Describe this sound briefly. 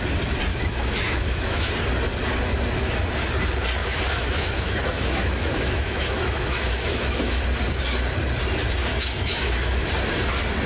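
Coal hopper cars of a freight train rolling past: a steady low rumble with the wheels clattering over the rail joints.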